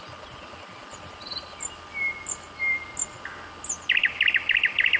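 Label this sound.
crossing bell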